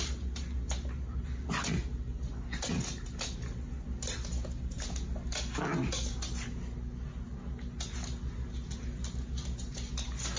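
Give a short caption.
Two small dogs, a maltipoo and a poodle, tussling over a dog bed and blanket, making short dog noises at irregular intervals.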